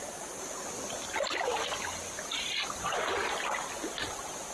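Water splashing and sloshing in a few irregular bursts, starting about one and a half seconds in, with one short sharp click about a second before the end.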